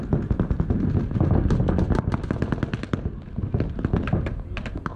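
Paintball markers firing rapid strings of shots, many sharp pops a second, thick for about three seconds and then thinning out to scattered shots.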